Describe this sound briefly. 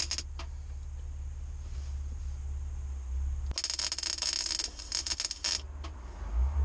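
Welding on the rusted rear body sheet metal of a Subaru WRX wagon.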